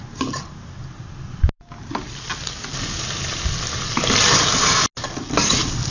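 Wooden spatula stirring and scraping chicken pieces around the non-stick pot of an electric cooker, over a steady sizzle as the sauce cooks down to dry. The sizzle swells about four and a half seconds in, and the sound cuts out briefly twice.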